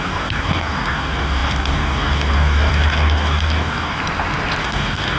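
Rail-yard ambience beside parked electric locomotives: a steady low rumble that falls away about three and a half seconds in, under an even wash of noise, with two sharp clicks a second apart at the start.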